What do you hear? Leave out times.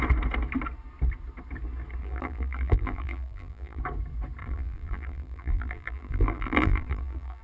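Wind buffeting the microphone and water rushing past the hull of a Tripp 37 sailboat under sail, the rush swelling in surges a few times.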